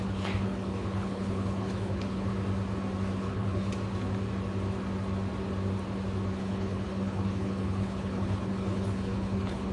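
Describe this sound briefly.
A steady low machine hum with an unchanging pitch, with a few faint light clicks on top.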